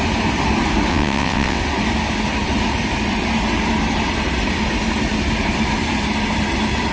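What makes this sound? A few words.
freight train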